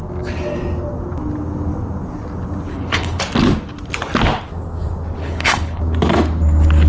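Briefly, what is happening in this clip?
A snowboard practice board knocks and thuds against a mat on gravel as the rider hops, spins and lands on it. There are about ten sharp, irregular knocks.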